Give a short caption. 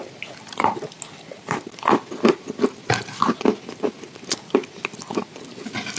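Close-miked biting and chewing of crumbly shortbread with chocolate paste: irregular sharp crunches and crackles, with softer wet chewing between them.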